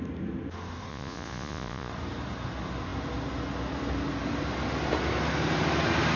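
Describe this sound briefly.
Isumi Railway diesel railcar pulling away from the platform and passing close by.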